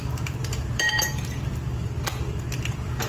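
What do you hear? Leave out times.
Metal fork clinking sharply against a ceramic plate several times while a slice of bread is turned in beaten egg, over a steady low hum.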